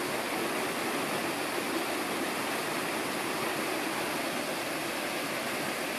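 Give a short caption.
Small rock-work waterfall pouring in two streams onto rocks and into a shallow pool: a steady rush of falling, splashing water.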